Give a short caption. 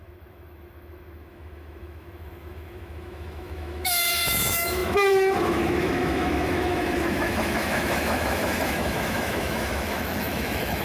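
VL10U electric locomotive sounding its horn as it approaches.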